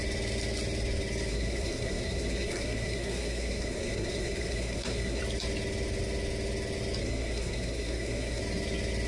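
Steady electrical hum of a running room appliance, with two light clinks of cutlery on a plate about halfway through, just over half a second apart.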